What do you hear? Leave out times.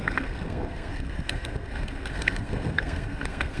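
Mountain bike riding fast downhill over dirt and gravel: steady wind rush on the camera microphone with tyre rumble and frequent rattles and knocks from the bike over bumps.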